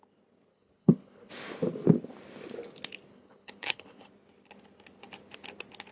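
Parts of a Viking fishing reel being handled and fitted by hand during servicing: a sharp click about 0.9 seconds in, then many light clicks and taps. A cricket chirps faintly in the background.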